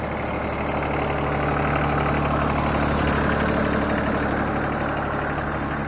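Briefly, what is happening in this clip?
Ford New Holland 1630 tractor's three-cylinder diesel engine idling steadily.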